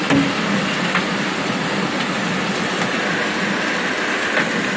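Hail falling on rooftops and ledges, a steady hiss broken by three sharp ticks of hailstones striking close by, the loudest about a third of a second in.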